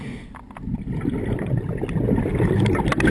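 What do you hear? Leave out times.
Scuba diver breathing through a regulator underwater.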